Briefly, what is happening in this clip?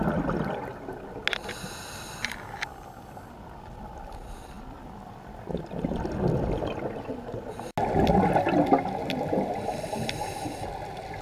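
Underwater recording of a scuba diver breathing through a regulator.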